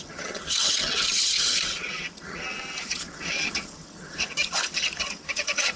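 Fly reel clicking in several short runs of rapid clicks as line is reeled in.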